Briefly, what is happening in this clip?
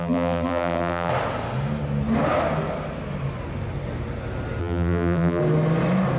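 Supercar engines revving and pulling away.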